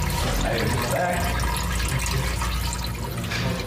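Coolant trickling steadily out of the 1965 Mustang radiator's bottom drain petcock into a catch pan, faint.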